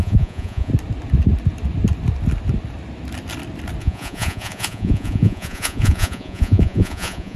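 A 3x3 Rubik's cube being turned by hand, its plastic layers clicking and rattling, with a run of quick sharp clicks from about three seconds in until near the end. Irregular low bumps and rumble sound underneath throughout.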